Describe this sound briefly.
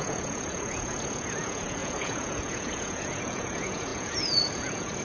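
Steady, high-pitched drone of a summer insect chorus.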